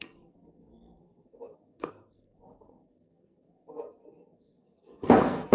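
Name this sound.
screwdriver on motor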